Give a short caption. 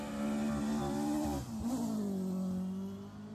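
Rally cars passing one after another at speed on a gravel forest stage, their engines revving up and falling away over and over through gear changes and lifts. The sound breaks off abruptly several times between cars.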